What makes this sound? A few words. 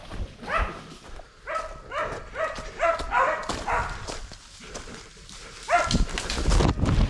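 dog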